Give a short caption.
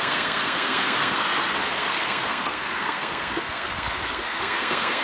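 Small waves breaking and washing up on a beach shore, with some wind rumble on the microphone.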